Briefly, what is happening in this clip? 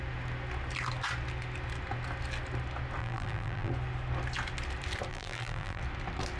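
Clear adhesive tape being pulled up off a wooden tabletop and crumpled by hand: irregular crinkles and sharp crackles.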